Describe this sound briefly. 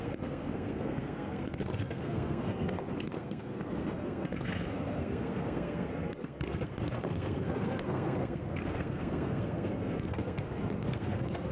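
Fireworks display: a dense, unbroken barrage of bangs and crackles that goes on without a pause.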